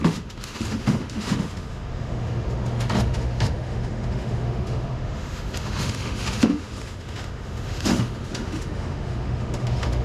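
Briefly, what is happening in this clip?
Plastic shrink-wrap crinkling and tearing as packs of Sprite bottles are pulled apart by gloved hands, with irregular sharp crackles and knocks of the plastic bottles, over a steady low rumble.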